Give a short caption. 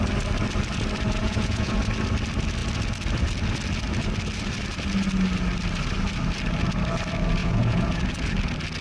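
Car engine pulling hard at track speed, heard from the open cockpit of a roadster with its top down, mixed with heavy wind rush. The car is running flat out on the straight.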